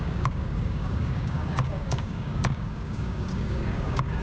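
Cleaver chopping crispy roast pork on a chopping board: about seven sharp, irregularly spaced knocks over a steady low rumble.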